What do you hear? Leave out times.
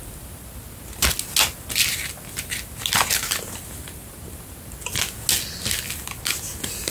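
Small clear plastic zip-lock bags of diamond-painting drills crinkling faintly as they are handled, in short scattered crackles with near silence between them.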